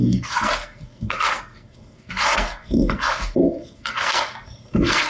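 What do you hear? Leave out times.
Hands mixing shaggy sourdough dough of flour, water and leaven in a glass bowl.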